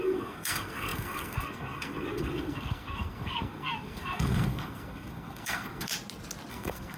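Domestic pigeons cooing softly, twice, with several sharp clicks and one heavier thump about four and a half seconds in.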